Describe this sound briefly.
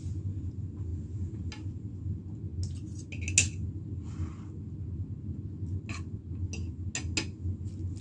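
Metal fork and spoon clinking and scraping against a ceramic plate during a meal, in short irregular clicks over a steady low hum.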